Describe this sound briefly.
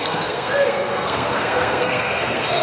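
Basketball game in a gym: a ball dribbling on the hardwood floor and sneakers squeaking, under a steady din of players' and spectators' voices echoing in the hall.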